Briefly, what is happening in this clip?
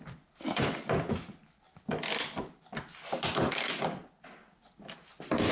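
Hand ratchet snugging up the screws that hold a front splitter to the underside of the bumper: many short, irregular bursts of ratchet clicking and knocks, with brief pauses between strokes.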